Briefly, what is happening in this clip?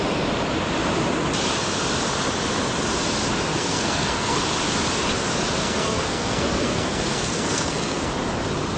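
Ocean surf washing steadily against the shore, with wind buffeting the microphone.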